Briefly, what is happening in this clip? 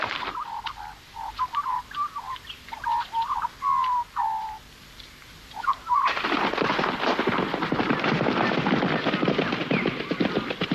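Birds chirping in short calls.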